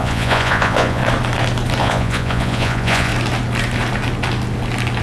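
Clear plastic wrapping crinkling and rustling in short, scattered bits as a packaged triangular bandage is pulled from a first aid kit and handled.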